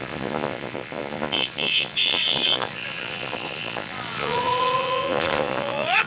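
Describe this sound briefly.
Many motorcycles running together in a procession.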